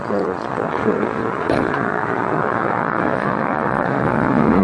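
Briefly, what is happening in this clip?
Road traffic passing.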